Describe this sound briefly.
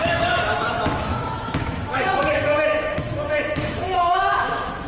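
Basketball bouncing on a hardwood court as it is dribbled, sharp irregular thuds, with players' voices calling out in the large hall.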